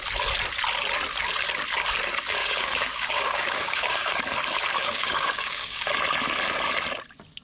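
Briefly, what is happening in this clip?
A stream of water splashing into a rice cooker's inner pot while a hand swishes the rice, washing it.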